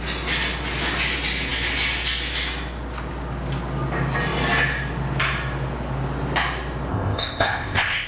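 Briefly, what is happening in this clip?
MIG welder arcing on steel square tubing: a steady crackling hiss in several runs, broken by short pauses.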